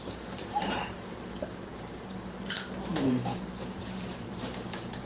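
Crab shells cracking as a seafood boil is eaten by hand: a few sharp cracks, with a couple of brief voice sounds between them.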